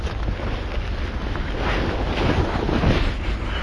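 Wind buffeting the microphone: loud, rumbling noise that swells about two to three seconds in.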